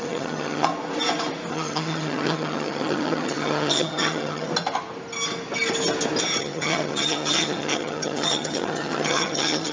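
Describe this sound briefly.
Caterpillar 340F crawler excavator travelling on its tracks: the engine runs with a steady whine while the steel track links clank and squeak.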